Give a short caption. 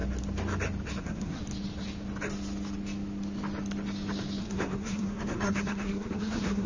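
Ballpoint pen writing on ruled notebook paper: faint, irregular scratching strokes as words are written out, over a steady low hum.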